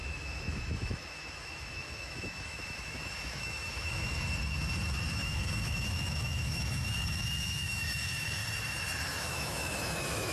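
Ilyushin Il-76's four turbofan engines at takeoff power: a steady high whine over a deep rumble that grows louder through the middle. The whine drops in pitch near the end as the aircraft passes the microphone.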